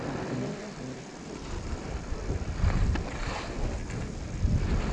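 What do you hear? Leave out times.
Hiss of sliding over snow, with wind buffeting the action camera's microphone.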